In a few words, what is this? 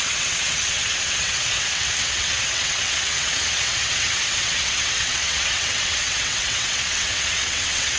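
starling flock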